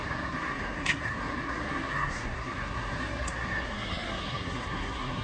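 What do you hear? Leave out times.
Steady hum of distant city traffic rising from far below, with a couple of short, sharp clicks of scissors snipping berry stems.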